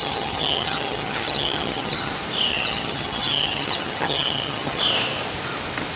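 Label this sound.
small animal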